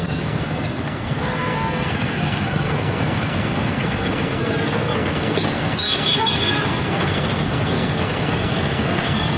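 Steady, loud street traffic noise: vehicles running past on a busy town road, with a few brief faint high tones.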